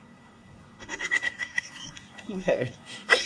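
Human laughter: quiet snickering starts about half a second in and builds into louder laughing near the end, over a faint steady hum.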